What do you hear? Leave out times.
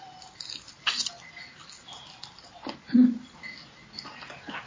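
Close mouth sounds of eating saucy Korean fried chicken: biting and chewing, a run of wet clicks and smacks with some crunching.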